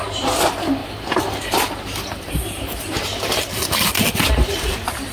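Knife cutting and pulling free the string ties on a banana-leaf bougna parcel: a handful of short sharp snaps and clicks, the loudest about three and a half seconds in.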